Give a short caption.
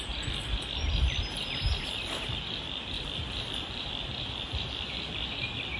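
Steady, high, finely pulsing chorus of calling animals, with low rumbles and a few soft thumps now and then.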